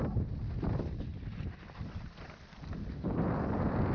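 Wind rushing over the microphone of a camera on a mountain bike descending a loose dirt trail, mixed with the rumble of the tyres and the rattle of the bike over the ground. It drops away for about a second midway, then comes back louder near the end.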